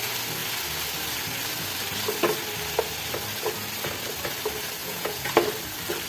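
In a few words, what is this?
frying pan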